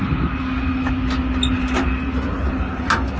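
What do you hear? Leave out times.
1960 Ford F100 pickup's engine running at a steady speed, a low rumble with a steady hum, gradually getting louder. A few light clicks are heard over it.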